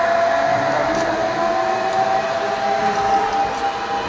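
Zipline trolley pulleys running along the steel cable, giving a steady high whine with a second tone slowly rising partway through, over a rushing noise.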